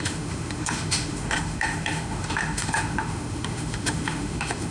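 Tuna can and utensil knocking and scraping against a stainless steel mixing bowl as canned tuna is added to rice: irregular light clinks, each with a short metallic ring, over a steady low hum.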